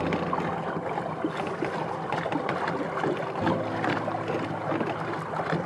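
Water lapping and splashing against the hull of a small boat, with many small irregular splashes over a steady wash.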